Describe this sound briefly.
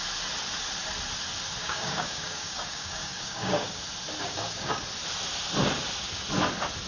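Steam locomotive hauling the train, heard from a carriage window: loud bursts of steam hiss, and a run of sharp beats that grow quicker as the train picks up speed.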